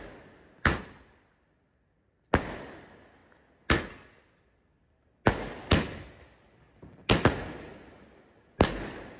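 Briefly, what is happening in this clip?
A 60-shot aerial firework cake firing.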